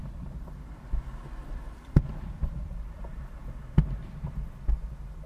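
Distant aerial firework shells bursting: about five dull booms, the loudest about two seconds in, over a low rumble.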